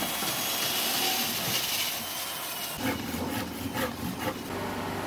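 Handsaw cutting through a wooden plank: a continuous rasp, then quick back-and-forth strokes at about four a second.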